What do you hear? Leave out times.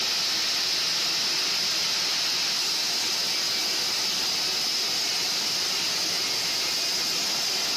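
Sawmill band saw cutting lengthwise through a large mahogany log: a steady, even high-pitched hiss with no break.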